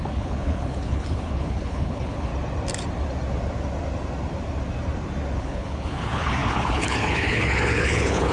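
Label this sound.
freight train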